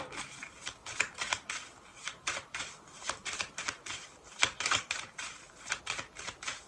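Tarot cards being shuffled by hand: a soft, irregular run of card slaps and flicks, about four a second.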